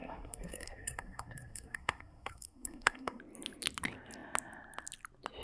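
ASMR mouth sounds close to a microphone: quick, irregular wet clicks and pops of lips and tongue, several a second.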